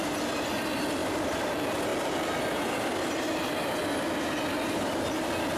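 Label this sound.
train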